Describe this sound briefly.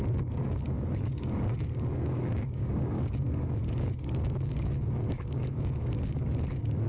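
Speedboat running at speed: a loud, steady, low rumble of engine and rushing wind, with wind buffeting the microphone.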